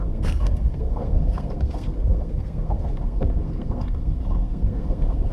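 Steady wind buffeting the microphone on an open boat on the water, a low rumbling rush, with a few brief clicks about a second and a second in.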